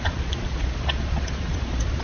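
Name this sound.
kitten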